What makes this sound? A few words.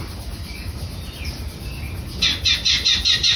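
house sparrow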